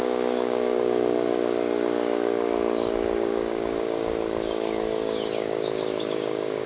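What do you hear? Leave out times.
Sentry 10V mechanical outdoor warning siren winding down.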